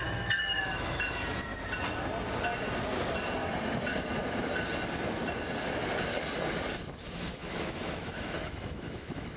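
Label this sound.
passenger train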